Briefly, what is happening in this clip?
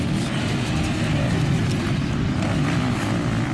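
A pack of motocross bikes racing together, many engines running and revving at once and overlapping into one continuous loud sound.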